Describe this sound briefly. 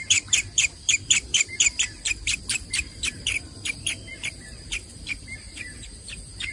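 Nestling begging calls.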